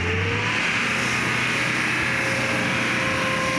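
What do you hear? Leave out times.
Toyota pickup's engine revving hard and unevenly, its pitch rising and falling, as the truck strains to pull out of deep mud while being pushed.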